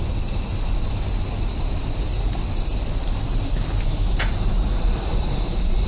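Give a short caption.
Steady high-pitched chorus of insects, unbroken throughout, over a low rumble.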